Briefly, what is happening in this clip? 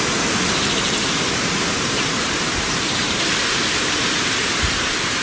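Steady, even hiss with a few soft low thumps.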